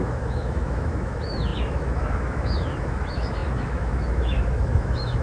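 Small birds chirping: short, high, down-slurred calls about one or two a second, over a faint low rumble.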